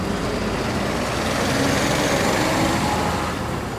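Isuzu Gala tour coach driving past, its engine and road noise steady, growing a little louder and then fading as it pulls away.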